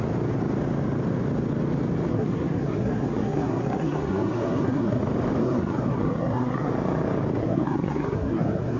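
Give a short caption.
Motorcycle engine running at road speed, heard from on board with steady wind and road rumble.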